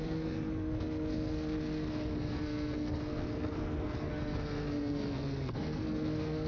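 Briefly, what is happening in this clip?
Yamaha MT-09's inline three-cylinder engine running at a steady cruise, heard over heavy wind rush.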